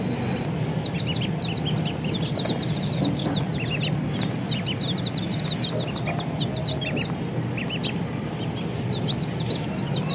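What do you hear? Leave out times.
A group of baby chicks peeping: many short, high, falling peeps, one after another throughout, over a steady low hum.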